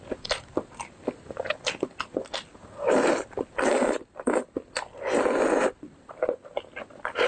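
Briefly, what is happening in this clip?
Close-miked eating sounds: a person slurping noodles and spicy broth and chewing.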